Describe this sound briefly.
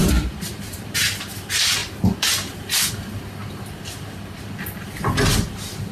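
Kitchen items being handled and knocked about: several separate knocks and bumps.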